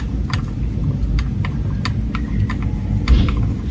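Light, scattered clicks of jewelry, beaded bracelets and rings knocking together as a hand moves, with one sharper click near the end.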